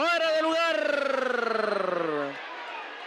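A male football commentator's excited call: a few quick words, then one long drawn-out word that falls in pitch, followed by a moment of quieter background noise.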